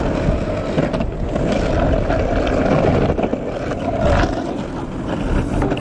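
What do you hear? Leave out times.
Longboard wheels rolling over pavement, a steady low rumble.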